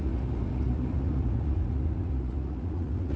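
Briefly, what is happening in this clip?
Honda Prelude's G23 four-cylinder engine (F23 block, H22 head), heard from inside the cabin.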